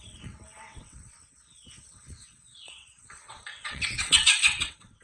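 Short high chirping calls, each falling in pitch, repeated every half second or so, with a louder harsh, rapidly pulsing call from about three and a half to five seconds in, over soft low thumps.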